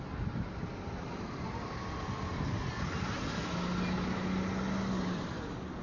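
A road vehicle passing close by: a rushing sound swells over a couple of seconds and fades again, with a steady low engine hum near its loudest, about three and a half to four and a half seconds in.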